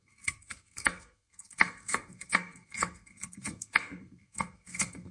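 Kitchen knife chopping walnuts on a wooden cutting board: irregular sharp knocks of the blade on the board, about two to three a second, with a brief pause between a half and one and a half seconds in.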